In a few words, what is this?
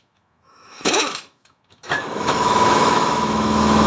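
air hammer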